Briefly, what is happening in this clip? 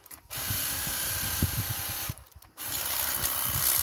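Worx Hydroshot WG620E cordless pressure washer's battery-powered pump running and spraying water, with a steady hiss and motor whine.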